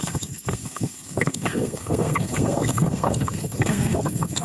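Downhill mountain bike running fast over a rough dirt trail: tyres rolling over the ground and the bike rattling, with many sharp, irregular knocks and clicks.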